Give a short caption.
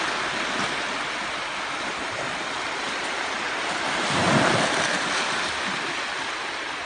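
Small waves breaking and washing up a pebble shore.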